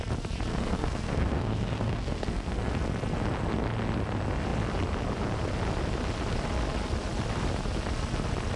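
Steady rush of wind buffeting the microphone of the camera on a Walkera Tali H500 hexacopter drone, mixed with the drone's rotor noise as it hovers.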